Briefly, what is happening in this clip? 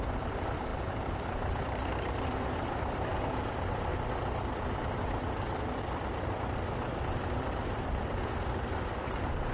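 Vintage tractor engines running steadily while pulling ploughs through the soil.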